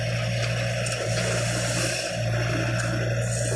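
John Deere 60G compact excavator's diesel engine running steadily as the bucket digs into a dirt pile, with a brief dip in the engine sound about one and a half seconds in and a couple of sharp knocks near the end.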